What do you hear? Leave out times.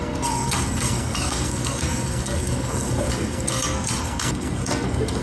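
Food sizzling on a steel teppanyaki griddle.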